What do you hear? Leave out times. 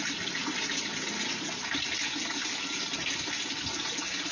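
Water running steadily into a small garden pond, a continuous splashing trickle.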